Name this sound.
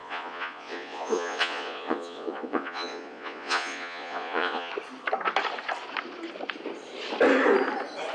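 applause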